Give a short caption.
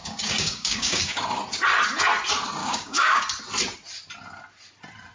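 Pug barking in short outbursts.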